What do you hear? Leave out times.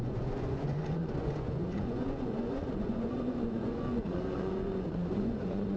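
Competition car's engine heard from inside the cockpit, driven hard.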